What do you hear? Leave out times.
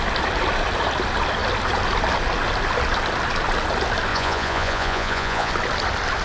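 Shallow brook running over rocks in a desert wash, trickling and babbling steadily.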